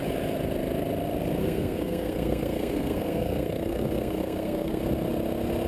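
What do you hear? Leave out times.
Go-kart engine running hard, heard close up from the kart itself: its pitch climbs slowly and drops back several times as the kart laps the track.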